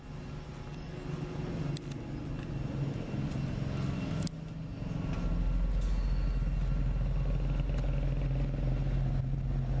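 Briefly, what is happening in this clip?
Road traffic.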